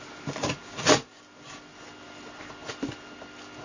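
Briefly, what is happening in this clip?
Cardboard shipping box and its packing being handled and opened: irregular rustling, scraping and crackling with a few louder sharp bursts.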